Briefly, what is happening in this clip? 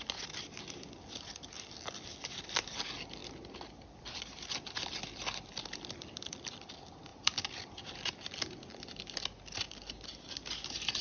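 White paper origami flasher (a 24x24 flasher supreme) crinkling and crackling as it is twisted and squeezed shut between the hands, its many creases giving quick small clicks.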